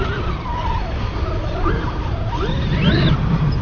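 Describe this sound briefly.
Brushless electric motor whine of an X-Maxx RC truck running a Hobbywing Max5 800kV system, its pitch rising and falling with the throttle over a low rumble.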